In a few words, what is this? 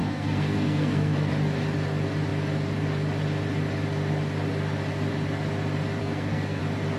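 washing machine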